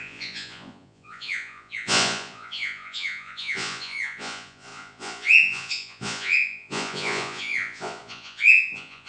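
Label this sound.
cockatiel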